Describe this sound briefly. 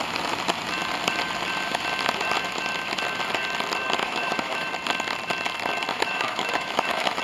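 Steady rain falling, with a dense patter of small drops striking wet surfaces.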